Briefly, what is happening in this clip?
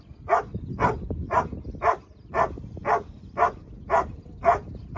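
German shepherd barking steadily at a helper in the hiding blind, the hold-and-bark of the protection phase.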